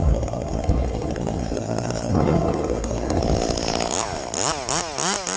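Chainsaw running steadily at speed, then revved up and down several times in quick succession over the last two seconds before settling.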